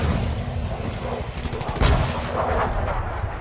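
Loud edited-in booming, explosion-like hits with a heavy low rumble, starting suddenly and loudest about one and a half seconds in.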